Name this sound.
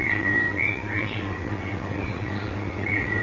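songbird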